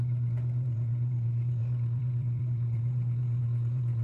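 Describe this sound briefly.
A steady low hum.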